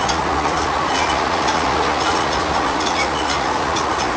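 Steady rushing outdoor background noise with faint scattered ticks.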